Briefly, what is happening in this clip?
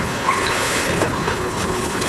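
A steel ladle scooping boiling milk tea from a large aluminium pot and pouring it back in, with scattered clinks and knocks of the ladle against the pot, over steady background noise.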